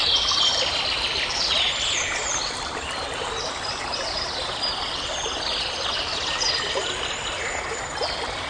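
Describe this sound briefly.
Small brook babbling steadily.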